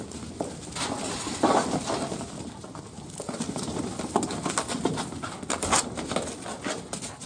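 Many sheep hooves trotting and scuffling on dirt, an irregular patter of short knocks, as a herding dog moves the mob through the yard.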